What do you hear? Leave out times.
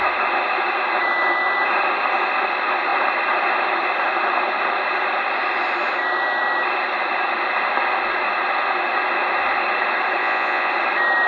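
FUNcube-1 satellite's BPSK telemetry downlink on 145.935 MHz heard through a Kenwood 2 m all-mode transceiver in USB mode.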